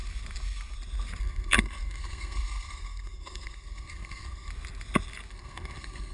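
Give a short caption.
Snowboard sliding and scraping over snow, swelling and fading through the turns, with low wind rumble on the action camera's microphone. A few sharp knocks stand out.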